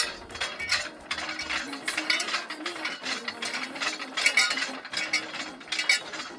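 Hand-cranked geared winch of a borewell motor-pulling rig being turned: its cast spur gears clatter and click in a rapid, uneven run of clicks as the handwheel goes round.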